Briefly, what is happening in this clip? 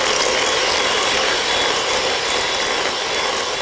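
Electric hand mixer running steadily with a high motor whine, its beaters whisking egg yolks and sugar in a stainless steel bowl.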